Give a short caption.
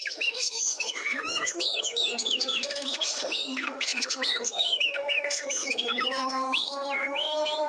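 Oriental magpie-robin (kacer) singing: a rapid, varied stream of loud whistles and chattering notes. It starts with a few separate phrases and a short pause.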